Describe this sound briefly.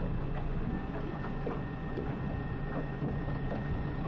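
A 115-horsepower outboard motor running steadily on a small flat-bottomed boat, with water noise around the hull and scattered sharp knocks.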